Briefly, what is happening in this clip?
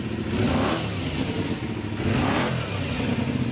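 Kawasaki Eliminator 250V (VN250A) V-twin running through an aftermarket Supertrapp muffler.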